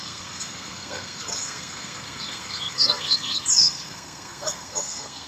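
Double-collared seedeater (coleiro) singing: a quick run of short high chirps about halfway through, ending in one loud downslurred note, over steady background noise.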